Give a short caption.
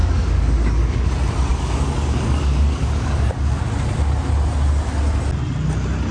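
Steady low rumble of street traffic.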